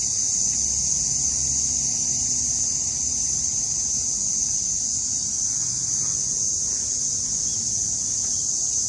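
A chorus of summer insects shrilling high and steady, unbroken throughout, with a faint low rumble beneath it.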